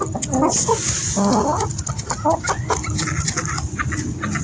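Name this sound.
chicken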